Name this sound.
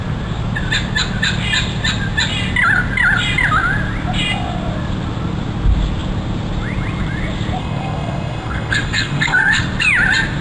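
bowerbird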